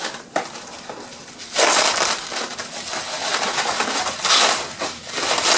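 Sheets of small-cell bubble wrap being handled and pressed into place, rustling and crinkling, with louder crinkles about two seconds in and twice more later.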